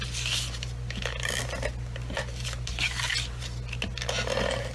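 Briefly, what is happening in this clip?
Stampin' Seal tape runner drawn along the edges of a cardstock panel: several short, faint rasping strokes as the adhesive tape is laid down, with a few light clicks and paper rustling between them.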